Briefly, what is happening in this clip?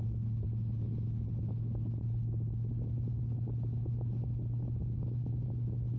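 Four-wheel-drive vehicle's engine pulling steadily while driving.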